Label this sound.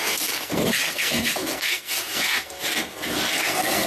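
scraping tool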